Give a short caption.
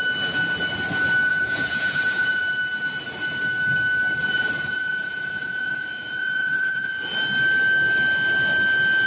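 Medium-frequency induction billet heater giving a steady high-pitched electrical whine that creeps slightly up in pitch, over the running noise of the heating line's roller drives.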